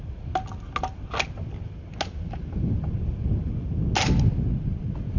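12-gauge shotgun at a shooting bench: a few light, sharp clicks as it is handled and readied, then a single sharp, loud shot about four seconds in as it fires a slug.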